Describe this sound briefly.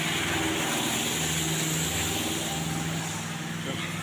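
Street traffic with a heavy vehicle's engine running close by.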